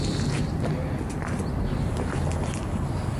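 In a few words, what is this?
ambient noise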